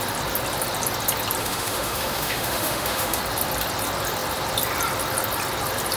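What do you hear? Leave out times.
Steady trickle of water with scattered small drips and a faint steady hum, typical of aquarium filters and aeration running.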